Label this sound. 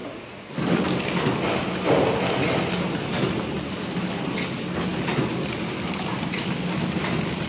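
packaging machine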